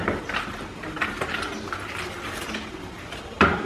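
Wooden spoon stirring banana bread batter in a plastic bowl: soft, irregular clicks and taps of the spoon against the bowl, with one louder knock about three and a half seconds in.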